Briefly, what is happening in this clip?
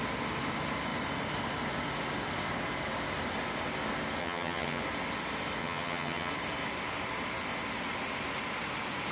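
Magnum Titanium truck-mounted road sweeper working: a steady, loud machine noise with faint high whining tones, as it sprays water and turns its gutter brushes on wet tarmac.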